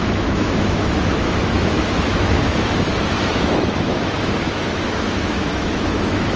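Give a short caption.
Steady wind buffeting the microphone over a continuous rush of sea water, heard from the open deck of a ferry at sea.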